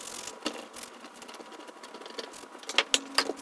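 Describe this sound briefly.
Scattered sharp clicks and taps from handling tools and a circuit board in its metal chassis, several in quick clusters, with rustling from a crumpled paper towel wiping flux off the board.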